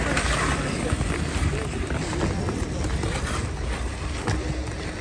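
Busy outdoor ice rink ambience: indistinct voices of the crowd over a steady noise of skates on the ice.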